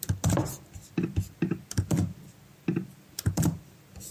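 Computer keyboard and mouse clicking in irregular single clicks as text is selected, copied and pasted.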